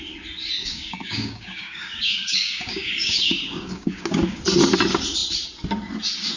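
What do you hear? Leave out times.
Many caged parrots chirping and squawking over one another, with occasional knocks and rattles.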